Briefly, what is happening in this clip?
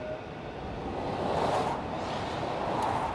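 Enclosed autorack freight cars rolling past on the rails.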